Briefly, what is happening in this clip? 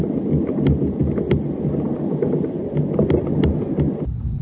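Water sloshing and knocking low against a plastic fishing kayak's hull, with scattered light clicks and knocks throughout.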